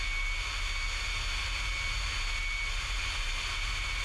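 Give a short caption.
F-100 Super Sabre's J57 turbojet engine running steadily: a constant high whine over a low rumble, unchanging throughout.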